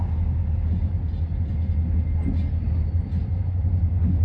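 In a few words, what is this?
diesel locomotive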